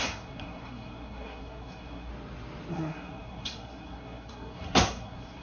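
Onion being slid along a mandoline slicer: a few quick slicing strokes at the start, then mostly quiet handling with a light click and a sharp clack of the slicer about four and a half seconds in, and another at the end.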